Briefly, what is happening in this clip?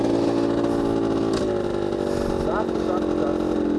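RIJU MRT 50 manual-shift 50cc moped engine, ridden slowly in first gear, its pitch rising and falling again and again.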